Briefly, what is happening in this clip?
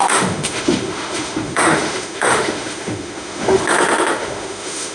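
Table tennis ball clicking off bats and the table in rallies: a quick, irregular run of sharp ticks, broken by short pauses between points.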